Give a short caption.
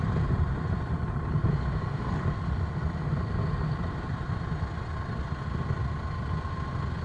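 Motorcycle running steadily while being ridden: a constant low rumble with a faint steady whine above it.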